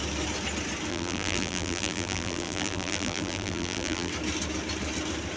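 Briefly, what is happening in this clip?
PHA-20 locomotive running, heard inside its cab: a steady engine drone and hum with wheel and rail noise.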